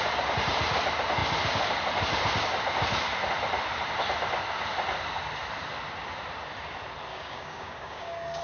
Palace View, London, UK - Train Tracks and Early Autumn at the Grove Park Nature Reserve
This recording was made at the Grove Park Nature Reserve. Passing trains at the nearby Hither Green junction provide a clickety-clack background to frolicking squirrels, squeaking gates and wailing children. Recorded on a ZOOMQ2HD